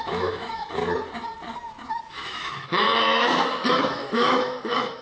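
Men laughing heartily, with the loudest burst of laughter about three seconds in.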